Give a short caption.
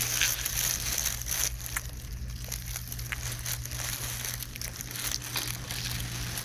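Snowstorm wind buffeting a phone's microphone: a rustling crackle over a steady low hum, with a few sharp clicks.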